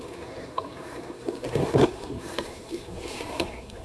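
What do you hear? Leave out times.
Scattered knocks and thumps on a plastic kayak as a just-landed mahi and gear are handled aboard, over faint water lapping at the hull.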